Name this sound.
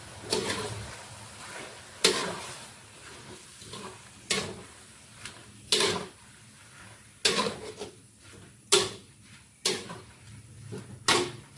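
wok spatula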